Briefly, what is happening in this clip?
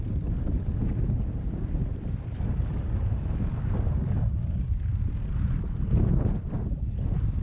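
Wind buffeting the microphone over the steady drone of a boat's twin outboard motors and water rushing past the hull, a continuous low rumble with no break.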